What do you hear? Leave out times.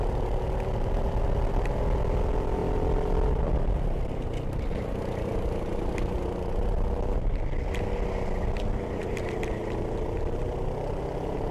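Race vehicle's engine running hard, heard onboard, its pitch rising and falling several times as it accelerates and eases off, over a heavy low rumble.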